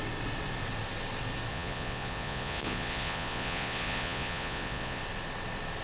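Steady background hum of the workshop with one sharp click about two and a half seconds in, a small hard object knocking at the bench.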